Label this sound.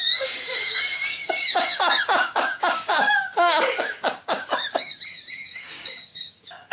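laughter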